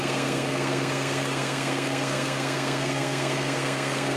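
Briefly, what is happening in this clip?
Heavy diesel engine running steadily.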